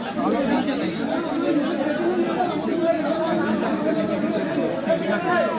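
Several people talking at once in steady overlapping chatter, with no single voice standing out.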